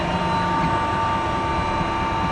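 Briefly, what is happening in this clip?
Tronxy X5SA 3D printer running a print: its cooling fans whir steadily under the whine of the stepper motors driving the print head.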